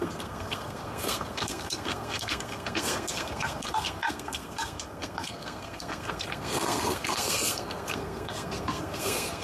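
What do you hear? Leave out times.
Eating sounds: chopsticks and spoons clicking against bowls and dishes many times.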